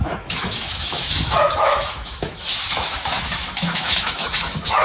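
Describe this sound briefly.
A protection-trained dog barking repeatedly at a person it has found on a house search.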